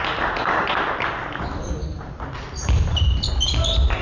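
Table tennis rally: the celluloid ball ticking quickly back and forth off the bats and the table, with a few short high squeaks and low thumps near the end.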